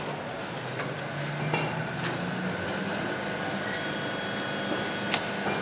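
Engine assembly-line factory noise: a steady machinery hum with scattered clicks and clinks of hand tools on the engine. A hiss runs for about two seconds past the middle and ends in a sharp click.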